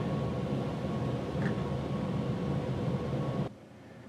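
Steady room noise: an even hiss with a faint hum, which drops away abruptly near the end.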